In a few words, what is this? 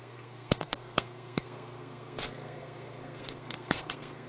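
ventilation fan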